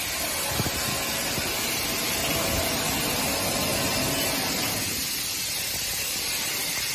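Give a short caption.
A carbonated-drink rinsing-filling-capping line running, with bottles on its conveyor: a steady hiss of machinery.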